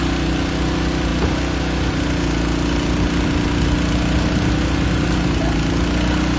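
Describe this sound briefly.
Portable trash pump's small engine running steadily at a constant pitch, pumping water from a swimming pool into fire hose lines.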